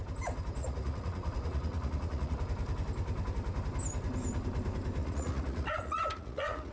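Motorcycle engine idling with a steady low pulse. About five and a half seconds in, a dog gives several short barks.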